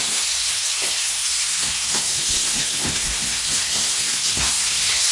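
Ground beef frying in hot oil in a pan: a steady sizzle.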